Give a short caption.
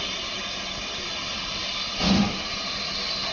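LMS Jubilee class 4-6-0 steam locomotive 45596 Bahamas starting away with its train. First comes a steady hiss of steam.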